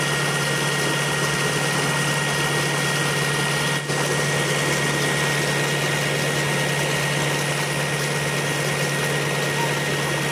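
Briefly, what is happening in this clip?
Tractor engine running steadily, driving a tubewell turbine pump, with water gushing from the discharge pipe and splashing into a pool.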